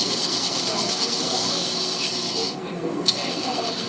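Claw machine running, its motors giving a steady whirring hiss that cuts out for about half a second near three seconds in and then resumes, over a faint murmur of background voices.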